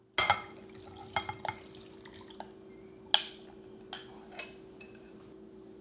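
Cubes of green aiyu jelly being tipped from a small glass bowl into a larger glass mixing bowl, with several sharp glass clinks and soft wet plops. The loudest clink comes about three and a half seconds in.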